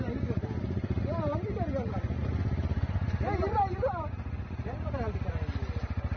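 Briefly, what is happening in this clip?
Motorcycle engines running steadily at low revs while the bikes are taken slowly up a steep, rutted dirt trail. Men's voices call out over the engines several times.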